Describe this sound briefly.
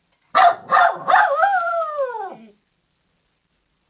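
A poodle barking and howling.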